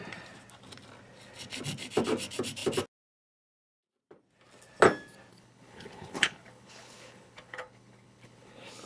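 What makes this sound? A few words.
file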